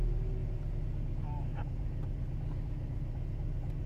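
Toyota Tarago van's four-cylinder petrol engine, heard from inside the cabin, dropping back from a brief rev of about 1650 rpm and settling to a steady idle of just under 1000 rpm.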